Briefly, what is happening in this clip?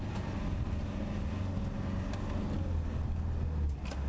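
Land Rover Defender 90's engine running steadily at low revs, heard from inside the cab as it drives a rough green lane.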